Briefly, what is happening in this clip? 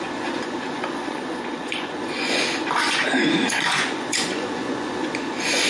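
Plastic fork clicking and scraping against a plastic takeout container as food is picked up, with chewing between.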